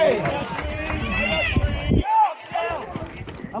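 Several people yelling and cheering encouragement from a baseball dugout as a runner goes round the bases, with shouts like "come on" and "hey, hey, hey" near the end. A loud low thump about two seconds in.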